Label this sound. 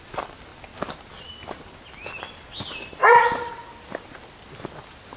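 dog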